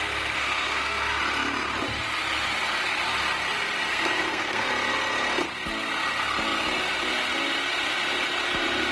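Electric jigsaw running steadily as it cuts through an IKEA RUNNEN wooden deck tile, with a brief dip in the noise about five seconds in.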